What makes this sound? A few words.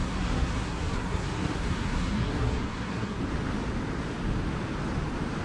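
waves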